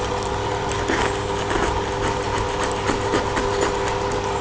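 Newspaper-and-tape wrapping on a package crinkling and rustling as it is gripped and worked open by hand, with irregular small crackles. A steady hum runs underneath.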